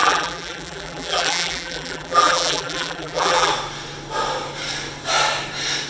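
A man breathing hard and forcefully while lifting a 57 lb sandbag in repeated thrusters: six loud puffs of breath, about one a second, one with each repetition.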